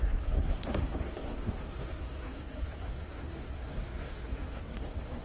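Mountain bike ridden up a dry dirt singletrack: a steady low rumble of tyres on dirt and wind on the microphone, with a sharp click about half a second in. A faint, fast, high-pitched pulsing runs over it.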